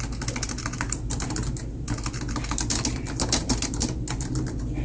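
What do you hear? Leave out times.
Typing on a laptop keyboard: quick runs of key clicks broken by short pauses, over a steady low hum.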